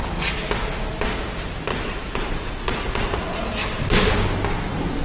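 Chalk tapping and scratching on a chalkboard as words are written out: a string of faint taps, with a sharper click about three and a half seconds in.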